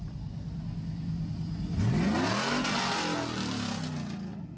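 Car engine running steadily, then revved hard about two seconds in. The pitch jumps up and falls away over the next two seconds, with a loud rushing hiss alongside, and the sound drops off near the end.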